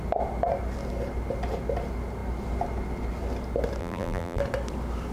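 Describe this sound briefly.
Silicone spatula scraping diced tomatoes out of a metal can, with small scrapes and clinks of the can and spatula against the food processor bowl.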